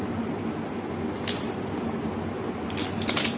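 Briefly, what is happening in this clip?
A few light clicks and taps of plastic tyre puncture repair tools and a packet of plug strips being handled.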